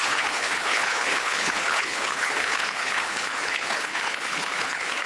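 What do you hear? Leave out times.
Audience applauding.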